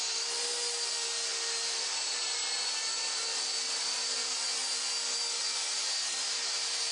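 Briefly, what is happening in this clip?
Esky Honey Bee King V3 electric RC helicopter running with its skids on the ground: a steady high motor-and-gear whine over the whir of the rotor, its pitch wavering slightly as it is slid around on its training gear.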